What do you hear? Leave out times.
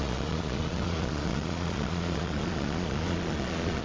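Cessna 152's four-cylinder Lycoming engine and propeller droning steadily in cruise, heard from inside the cabin with a constant rush of air noise.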